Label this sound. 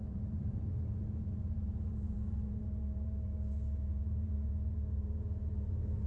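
diesel locomotive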